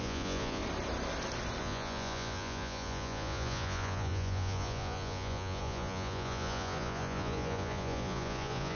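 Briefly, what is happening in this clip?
Electric hydraulic power pack running steadily, its pump driving a hydraulic cylinder's rod in and out, over a background of traffic and voices.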